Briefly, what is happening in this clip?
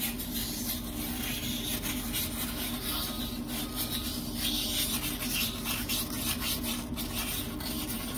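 Pumice stone scrubbing a hard-water ring off a porcelain toilet bowl: continuous scraping of stone on porcelain, stroke after stroke, as the stone wears the stain away.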